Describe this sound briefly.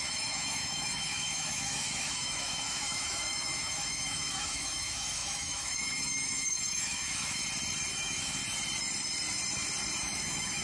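Railway passenger coaches rolling slowly in reverse, their steel wheels squealing on the rails with several high, steady tones at once over a low rumble.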